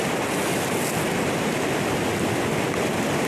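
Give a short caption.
Wind blowing: a steady, even rushing noise with no distinct events.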